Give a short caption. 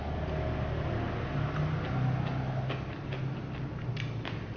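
Close-up eating sounds: chewing, with scattered light clicks of a metal spoon and fork against small ceramic bowls.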